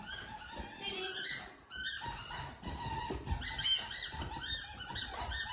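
Squeaky bone-shaped dog toy squeaking again and again as a dog bites and chews it, in quick runs of short, high squeaks with a brief pause about two seconds in.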